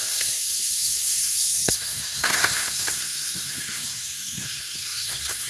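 Steady hiss with a few faint crackles and knocks, from a bamboo tube of egg and spices heating at the mouth of a wood-fired mud stove.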